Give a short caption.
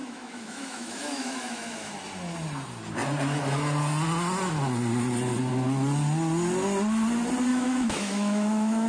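Rally car engine slowing into a hairpin.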